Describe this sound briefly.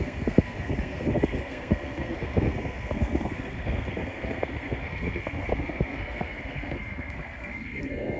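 Wind buffeting the microphone over the steady running noise of a vehicle being ridden along a road, with a faint high whine held throughout.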